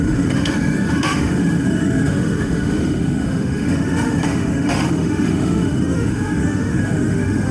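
Propane crawfish burner running with a steady low roar under a pot of boiling water, with a few sharp knocks about a half and four and a half seconds in.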